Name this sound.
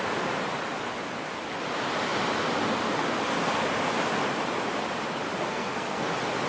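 ocean waves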